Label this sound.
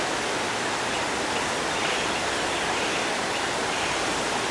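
river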